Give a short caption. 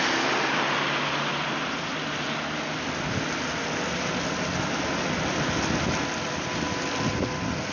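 Slow-moving road convoy of heavy transport trucks and escort vehicles passing on a wet road: engines running, with tyre hiss.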